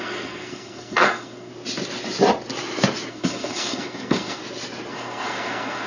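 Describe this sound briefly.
Cardboard packaging being handled.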